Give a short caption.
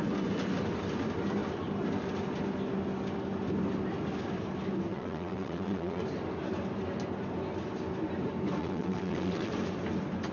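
City bus driving along, heard from inside the cabin: a steady engine drone with road and rolling noise.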